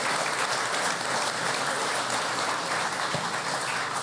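Audience applauding: many hands clapping in a dense, steady stream.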